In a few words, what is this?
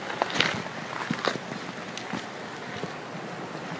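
footsteps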